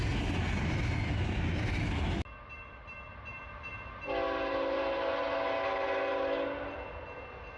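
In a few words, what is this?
train horn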